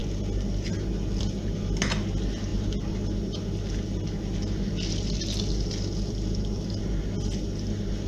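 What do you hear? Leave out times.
Salted grated zucchini being squeezed out by hand, its juice dripping and splashing into a bowl.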